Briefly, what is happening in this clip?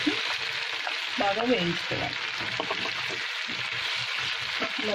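Ginger-garlic paste and green chillies frying in hot oil in a non-stick pan: a steady sizzle, with a spatula stirring and scraping the pan.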